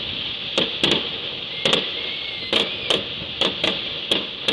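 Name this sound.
fireworks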